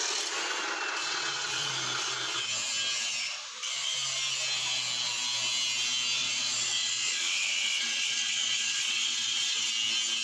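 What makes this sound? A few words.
cut-off saw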